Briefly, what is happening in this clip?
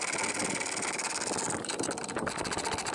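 Socket ratchet clicking as the bolts holding the seal plate to the pool pump motor are tightened.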